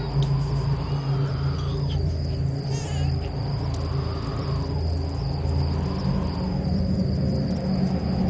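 Crickets chirping steadily over a low sustained drone that swells and fades about every two seconds.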